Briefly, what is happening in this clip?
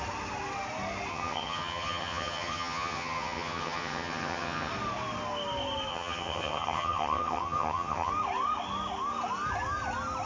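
Several emergency-vehicle sirens, from ambulances and a fire engine, sound at once with slow rising and falling wails overlapping.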